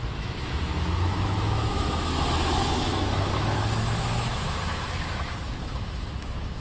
Moscow, Shipilovskyi pr. - Windy night at bus stop